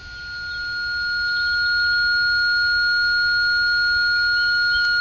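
A steady high ringing tone, several pitches held together, fading in over about two seconds and then holding level over a faint low rumble.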